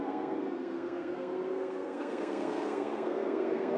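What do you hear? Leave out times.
Several superbike racing engines at high revs, overlapping, their pitch rising and falling as the bikes accelerate, shift and go past.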